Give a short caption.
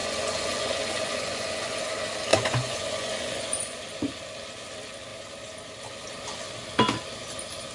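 Raw mutton sizzling in hot oil with onions in a pressure cooker as it is stirred with a wooden spatula.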